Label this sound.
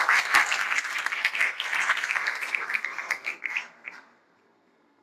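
applause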